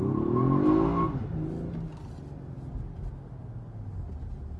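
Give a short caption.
2019 Toyota Avalon's 3.5-litre V6 breathing through a K&N Typhoon intake, heard from inside the cabin under hard acceleration from a near stop.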